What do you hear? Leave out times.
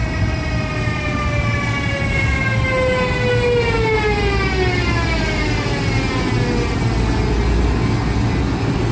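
Siemens Vectron electric locomotive slowing to a stop.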